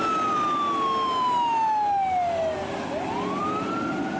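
Fire department water tender's siren wailing: one slow fall in pitch over about three seconds, then a rise back up, over a steady low rumble.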